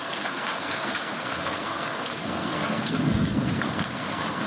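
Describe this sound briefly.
Heavy rain pouring and pattering densely on the ground and foliage.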